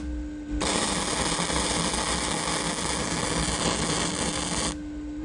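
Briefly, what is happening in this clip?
Flux-core MIG welding arc from a Vevor MIG-200D3 on dirty steel diamond plate, crackling steadily in three runs.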